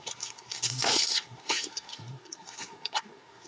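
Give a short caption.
Trading cards and a card pack's wrapper being handled.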